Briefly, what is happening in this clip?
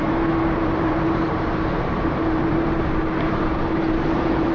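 A Boeing 747-8's four GE GEnx jet engines at takeoff thrust during the takeoff roll and climb-out: loud, steady jet noise with one constant droning tone.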